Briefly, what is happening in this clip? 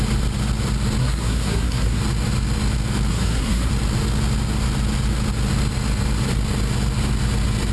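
Ford Trimotor's three radial engines droning steadily with propellers turning, heard from inside the cockpit on final approach to the runway.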